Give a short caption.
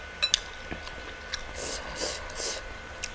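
Close-up mouth sounds of chewing beef rib meat.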